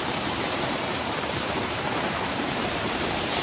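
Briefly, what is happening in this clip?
Heavy rain pouring down steadily onto a flooded street, a dense even hiss.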